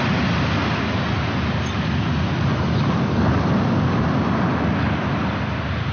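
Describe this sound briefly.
Waves breaking on a sandy beach at high tide, heard as a steady rushing noise with wind rumbling on the microphone.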